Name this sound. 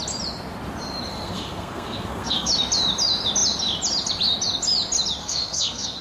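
bird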